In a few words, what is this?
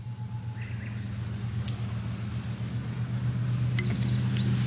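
outdoor ambience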